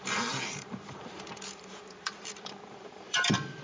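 Ratchet wrench spun quickly on the steering wheel's centre nut for about half a second near the start, a rapid zipping rattle, then a few light clicks and a loud sharp clatter about three and a half seconds in.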